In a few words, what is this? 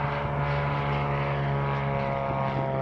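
airplane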